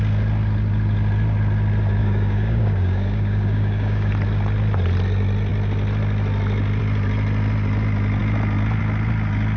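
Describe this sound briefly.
Komatsu D20 bulldozer's diesel engine running at a steady low drone that holds the same pitch throughout.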